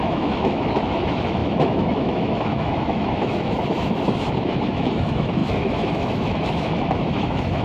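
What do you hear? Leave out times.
Pakistan Railways passenger train running at speed, heard from an open coach window: a steady rumble of wheels on the rails with the clickety-clack of rail joints.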